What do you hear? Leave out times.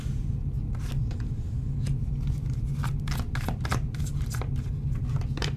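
A tarot deck being shuffled by hand and cards dealt onto a table: a run of sharp card snaps and papery rustles, with a steady low hum underneath.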